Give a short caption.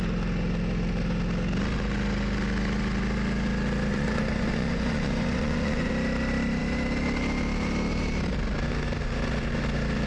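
Motorcycle engine running while under way.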